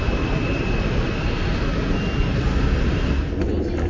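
Steady rumbling, hissing background noise with a faint high whine running through it. The sound changes near the end, the hiss thinning out.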